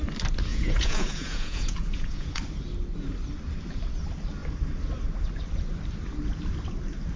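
Sharp clicks from a Daiwa Steez A TW baitcasting reel being handled, with a short whoosh of a cast about a second in and another sharp click about two and a half seconds in. Then only a faint steady outdoor background.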